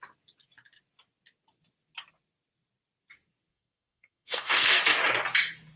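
Pages of a large hardcover picture book being handled and turned: a few small taps and clicks, then a louder paper rustle about four seconds in, and a shorter one near the end.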